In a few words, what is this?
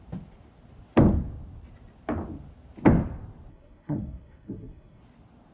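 wooden boards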